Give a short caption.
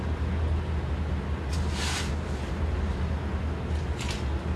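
Shredded cheese sprinkled by hand from a paper plate onto casseroles in foil-lined pans: a few soft, brief rustles with a small click, over a steady low hum.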